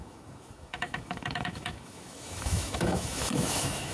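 A quick run of light plastic clicks and taps, then handling noise with two sharper knocks near the end, as a plastic funnel is worked out of a power steering fluid reservoir's filler neck.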